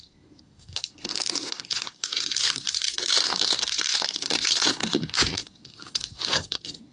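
Foil wrapper of a hockey card pack being torn open and crinkled in the hands: a dense crackling rustle starting about a second in and lasting some four seconds, then a couple of short crinkles near the end.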